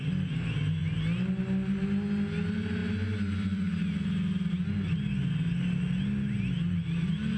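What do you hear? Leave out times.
DJI Phantom quadcopter's four motors and propellers buzzing loudly, picked up close by the GoPro mounted on the airframe, with a thin high whine above.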